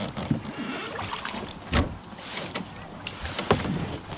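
Water splashing and swishing around a plastic kayak hull as it is paddled, with a couple of sharp knocks, about two seconds in and again near the end.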